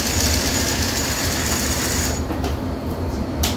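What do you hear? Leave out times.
Bachmann HO scale model diesel locomotive running slowly on its track, its small electric motor and wheels giving a steady high whine and hiss, after a short break-in run following decades in its box.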